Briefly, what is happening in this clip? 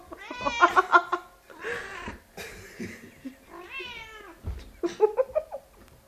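Kittens meowing repeatedly.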